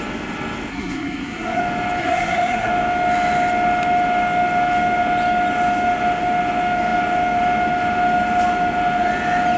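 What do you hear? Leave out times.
Ranchi Shatabdi Express locomotive's air horn sounding in long, continuous blasts as the train approaches unseen, over a growing rumble of the train.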